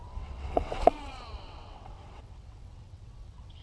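Baitcasting reel: a click just after the start, then two sharp clicks about half a second in, followed by a whir that falls in pitch and fades over about a second and a half as the spool spins down.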